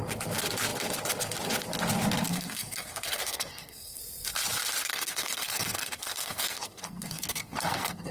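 Paper bag rustling and crinkling while items are packed into it, in three spells of handling with short pauses between.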